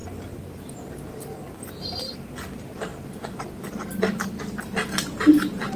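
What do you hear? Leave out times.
Close-up eating sounds of mutton biryani eaten by hand: wet mouth clicks and smacks from chewing, with soft rustles of fingers mixing rice on a banana leaf.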